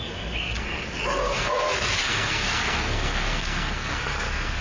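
A dog barks twice in quick succession, followed by a long slurp of noodles being sucked in.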